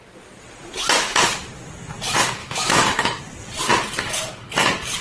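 Small fairyweight gyroscopic walking combat robot knocking and clattering on a concrete floor as it tilts its spinner and lurches over: about eight sharp knocks, several in quick pairs, starting about half a second in.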